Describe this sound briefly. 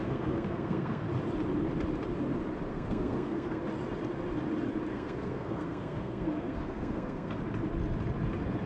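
Miniature railway train running steadily along the track.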